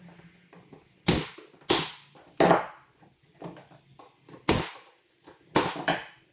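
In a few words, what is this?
nail gun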